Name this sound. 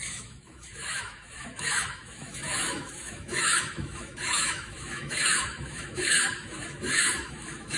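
hand plane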